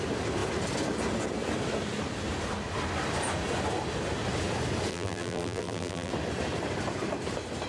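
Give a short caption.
Freight cars rolling steadily past close by, a continuous rumble of wheels on rail with clickety-clack over the rail joints.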